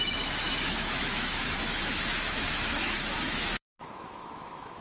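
Floodwater rushing through a street under heavy rain, a steady dense rushing hiss. About three and a half seconds in it breaks off for a moment and resumes noticeably quieter.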